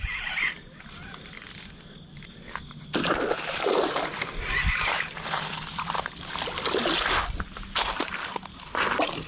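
Hooked bass splashing and thrashing at the water's surface as it is reeled in close to the bank, in irregular bursts from about three seconds in.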